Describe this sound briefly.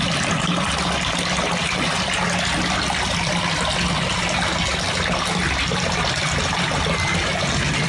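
Water splashing and trickling steadily at a crowded koi pond, dense with small splashes, over a low steady hum.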